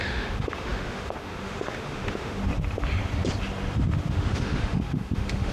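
Footsteps walking on a concrete driveway with handheld-camera handling noise: scattered light clicks, then low, uneven thumps from about halfway on, over a faint steady hum.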